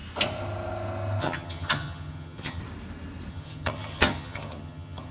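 Metal clinks of a T-handle hex wrench against the steel blade and screws of a guillotine paper cutter as the blade screws are fastened. The first clink, about half a second in, rings briefly, and a sharper, louder one comes a little past four seconds, over a low steady hum.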